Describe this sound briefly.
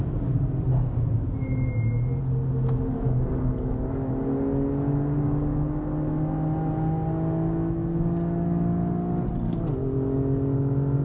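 Toyota GR Yaris's turbocharged 1.6-litre three-cylinder engine with an aftermarket Aulitzky exhaust, heard from inside the cabin under hard driving.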